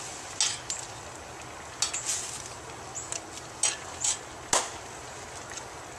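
Metal spoon clinking and scraping against a skillet as the cooking shrimp and vegetables are stirred: a scatter of short sharp clicks, with one louder clink about four and a half seconds in.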